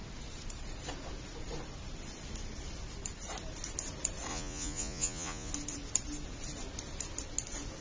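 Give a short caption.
Knitting needles clicking as stitches are knitted.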